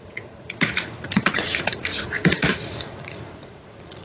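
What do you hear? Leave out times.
Typing on a computer keyboard: irregular runs of keystrokes separated by short pauses.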